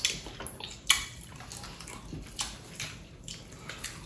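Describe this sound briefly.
People eating okra soup and amala: wet chewing and lip smacks, a scatter of short, irregular clicks.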